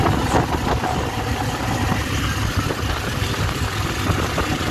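Steady engine and road noise of a moving vehicle, heard from inside it.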